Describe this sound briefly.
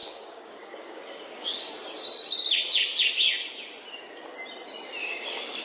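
Small songbirds chirping and trilling in quick runs of high notes, in several bouts with short lulls, over a faint steady hiss.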